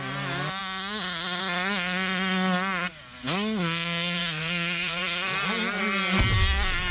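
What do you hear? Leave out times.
Dirt bike engine revving hard, its pitch climbing and dropping again and again as the rider twists the throttle and shifts gears.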